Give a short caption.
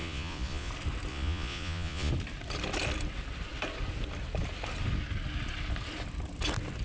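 Mountain bike riding down a dirt singletrack: heavy wind rumble on the microphone over tyre noise, with scattered sharp clacks and rattles from the bike as it hits bumps. The Manitou Machete air fork is locked out.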